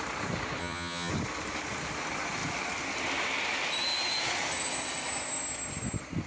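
Loaded dump truck's diesel engine running close by as the truck drives off, a steady noise that swells for a moment about halfway through.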